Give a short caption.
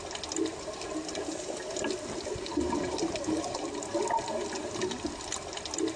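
Bubbling water running steadily with many small pops and gurgles, and two louder bursts of bubbles.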